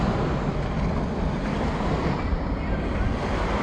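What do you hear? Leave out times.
Steady wind rushing over the microphone, mixed with small surf washing up onto a sandy beach.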